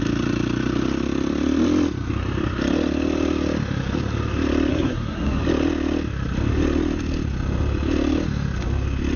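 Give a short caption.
KTM 350 SX-F's single-cylinder four-stroke engine under way on a dirt track, heard close from the handlebars. It revs up and eases off with the throttle.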